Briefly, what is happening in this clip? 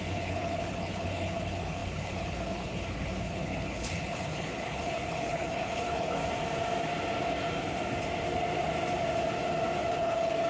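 Running noise inside a Tobu 9050-series electric train car travelling through a subway tunnel.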